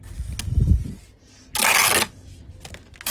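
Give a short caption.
Brick trowel scraping wet mortar while clay bricks are bedded and knocked into place: a string of short scrapes and taps.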